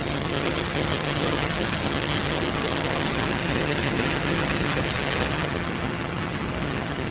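Rough sea breaking on a sandy beach: a steady rush of heavy surf, with wind buffeting the microphone.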